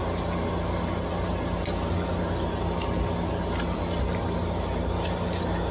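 Eating sounds: chewing, with scattered short mouth and spoon clicks over a steady low hum.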